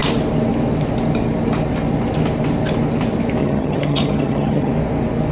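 Boiled shellfish being pulled apart by hand: scattered small clicks and crackles of shell breaking as the meat is picked out.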